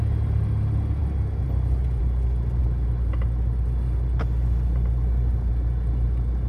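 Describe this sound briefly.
Cessna 172R's four-cylinder Lycoming piston engine idling steadily, a continuous low drone heard from inside the cabin.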